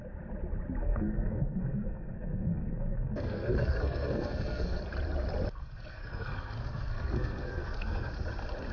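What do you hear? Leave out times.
Underwater noise heard through a camera housing: a steady low rumble of water, with a few short bursts of bubbling.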